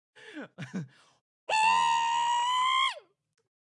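A high-pitched voiced cry held on one note for about a second and a half, rising slightly and then dropping away at the end, after a brief 'ooh' and a laugh.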